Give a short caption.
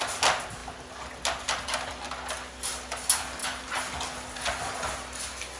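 Wire dog crates rattling and clanking in irregular knocks as XL American Bully dogs paw and jump against them.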